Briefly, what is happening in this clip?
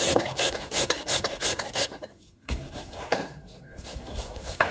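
Carrots being grated on a hand grater.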